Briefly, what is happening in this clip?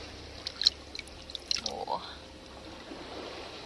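Sea shells being handled on wet rock at the edge of a tide pool: scattered light clicks and taps.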